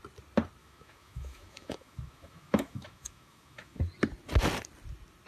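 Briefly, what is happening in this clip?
A cat moving against a carpeted cat tree post close to the microphone.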